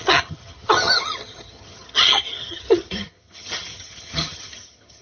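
Short, sharp cries from a young pet animal, about five of them spread over four and a half seconds, the last one fainter.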